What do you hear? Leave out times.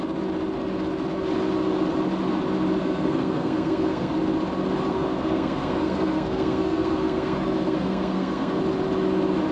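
Swaraj 969 tractor driving a four-row silage cutter through maize, the engine and the spinning cutter making a steady mechanical hum at constant revs.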